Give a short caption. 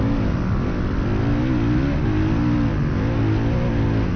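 Dirt bike engine revving up and backing off over and over.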